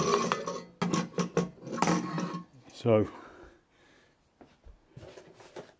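Brass immersion heater being handled: a quick run of sharp metallic clinks and knocks in the first couple of seconds, then a few fainter clicks near the end.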